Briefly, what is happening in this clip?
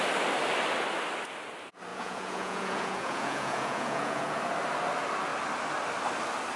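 Ocean surf with wind buffeting the microphone.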